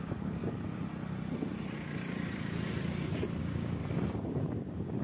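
Motorbike engine running steadily under way, with a constant rumble and a haze of wind and road noise; the upper hiss thins out near the end.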